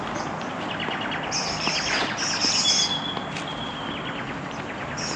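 Small birds chirping outdoors, with a rapid trill about one and a half seconds in and a held high whistle around the middle, over a steady background hiss.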